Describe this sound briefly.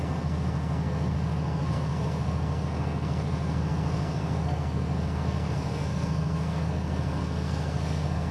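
Passenger ferry's engine droning steadily underway, heard from the open deck.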